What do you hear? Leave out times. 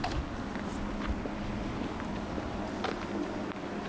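Outdoor ambience of a paved parking lot: a steady low rumble with a faint hum, and scattered light clicks and scuffs of a person walking on the pavement.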